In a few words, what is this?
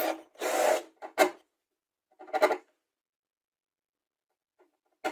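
drill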